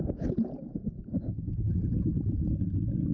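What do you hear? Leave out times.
Muffled underwater sound heard through a camera housing.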